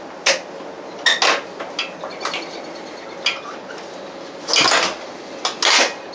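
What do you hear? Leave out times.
A freshly rebuilt Honda CB360 parallel twin being kick-started.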